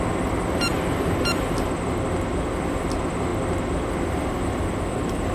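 Steady outdoor background noise, with a short high squeak about five and a half seconds in.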